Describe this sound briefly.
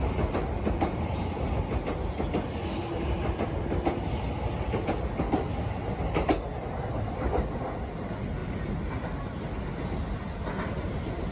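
An electric passenger train running past close by on the track beside the platform, its wheels clacking over the rail joints.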